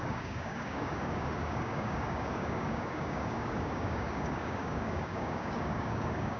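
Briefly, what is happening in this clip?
Steady city street noise: road traffic running by, with no single event standing out.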